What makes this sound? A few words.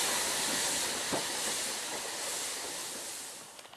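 steam locomotive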